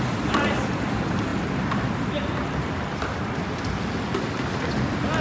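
Canoe polo players shouting across the water: a short call about half a second in and a louder, rising call near the end, over a steady rushing background noise.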